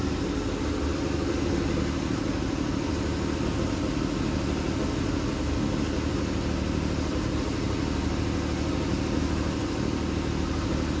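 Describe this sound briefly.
Fishing boat's engine running steadily while the boat is under way, with wash and wind noise.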